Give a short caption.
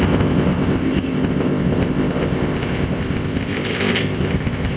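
Motorcycle engine running at road speed through a road tunnel, its note rising and easing, with a steady rumble of wind and road noise underneath.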